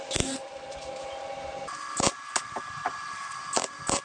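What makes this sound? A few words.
welder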